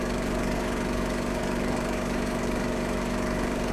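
A steady mechanical whirring hum with a fine fluttering texture, even in level throughout. It starts abruptly just after the beginning.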